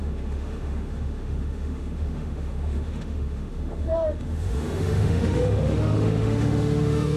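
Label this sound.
boat engine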